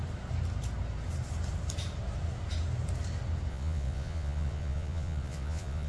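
A steady low rumble of background noise, with a few faint clicks from stainless nail nippers snipping at the edge of a toenail.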